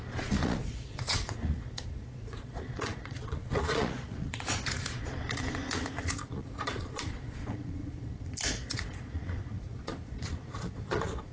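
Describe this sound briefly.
Small plastic aquarium tank and tape being handled, with faint, irregular clicks and taps as a background insert is taped to its back.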